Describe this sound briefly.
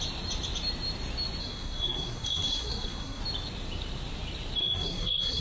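Birds chirping and calling over a steady low hiss from a trail camera's microphone.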